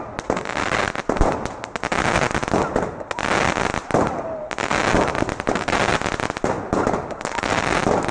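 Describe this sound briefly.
Feuerwerksvitrine Knallwurst fireworks battery firing: an irregular, fast run of sharp bangs over continuous crackling from the bursting stars.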